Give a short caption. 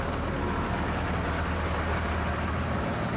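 Caterpillar front wheel loader's diesel engine idling steadily, heard close to the machine.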